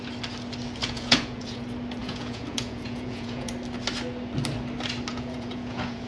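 Plastic pry tool clicking and scraping against a Dell Inspiron 15's motherboard and plastic chassis as the board is worked loose, with scattered sharp clicks, the loudest about one and a half seconds in, over a steady low hum.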